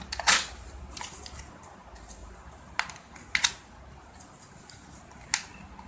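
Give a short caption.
Torn pieces of a paper sheet rustling and crinkling as they are handled and folded together in the hands: faint.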